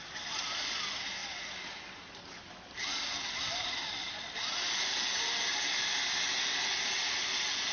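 Steady machine noise from a concrete pour, growing louder in two sudden steps partway through, with faint distant shouts.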